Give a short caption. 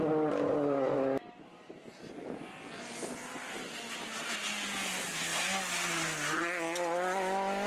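Rally car engines at full throttle, several cars one after another: a Ford Fiesta R5 passing close, a Peugeot 208 pulling away with its engine note rising and falling.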